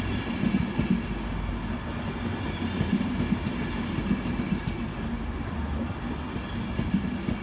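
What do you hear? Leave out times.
LNER InterCity 225 train, with Mark 4 coaches behind a Driving Van Trailer, running past along a platform. A steady rumble and hum carry a rapid, irregular clatter of wheels over the rail joints, with a faint high whine above it.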